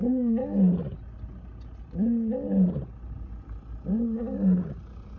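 Lion roaring in a regular series, one deep call about every two seconds, each rising, wavering and then dropping.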